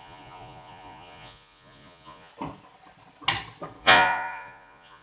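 Chopsticks stirring and lifting rice vermicelli in a pot of water, with faint splashing. About three and a half seconds in there is a sharp tap, then a louder knock on the metal pot that rings for about a second.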